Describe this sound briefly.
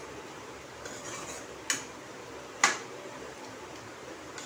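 Steel spoon clinking against a steel kadhai while stirring a curry.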